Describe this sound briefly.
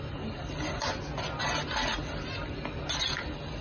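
Kitchen utensils stirring, scraping and clinking against cookware.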